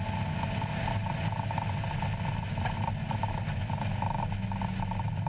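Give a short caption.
Race-prepped 1994 Mazda Miata's 1.8-litre four-cylinder engine pulling hard at high revs, heard loud from inside the cabin, its pitch slowly rising.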